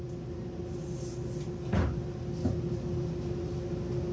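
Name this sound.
wood panels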